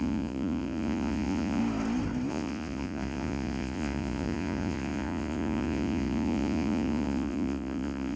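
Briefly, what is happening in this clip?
Dirt bike engine running as the bike is ridden off-road.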